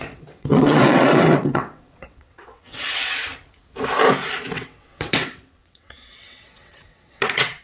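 Handling noises on a wooden desk: a small metal lock cylinder and tools being picked up, slid and set down. There are several rubbing, sliding sounds, the longest about a second in, and sharp clicks about five and a half and seven and a half seconds in.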